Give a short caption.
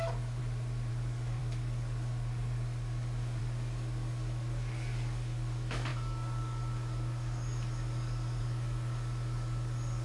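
Kudo3D Titan 1 DLP resin 3D printer running mid-print with a steady low hum.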